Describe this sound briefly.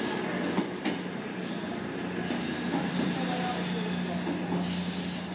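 CrossCountry Voyager diesel multiple unit pulling away under power, its underfloor diesel engines giving a steady drone as the carriages roll past.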